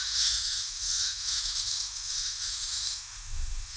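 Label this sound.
massage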